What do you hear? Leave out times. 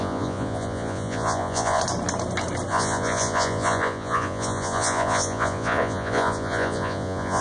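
A dog eating dog food from a stainless steel bowl: rapid clicks and clinks of food and teeth against the metal, in bursts with short pauses.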